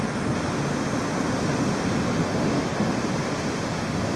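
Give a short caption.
Steady rushing noise of a thunderstorm's heavy rain and wind, swelling a little a few times.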